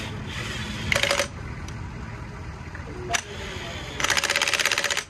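Impact wrench hammering in two bursts of rapid blows over its motor's hum: a short one about half a second in, then a louder one lasting about a second near the end, with a single sharp click between them.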